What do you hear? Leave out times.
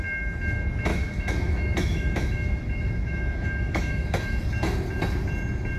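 Freight train of covered hopper cars rolling past: a steady low rumble of wheels on rail with frequent clicks and clacks as the trucks pass over the rails, and a steady high-pitched squeal underneath.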